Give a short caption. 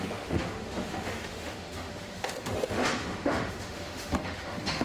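Cattle coming off a livestock trailer: irregular knocks and clatter of hooves on the metal loading ramp and trailer.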